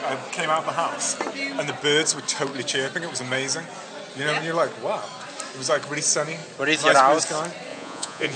Sonic Memories, interview series. Asking people memories about sound.
Tyne and Wear, UK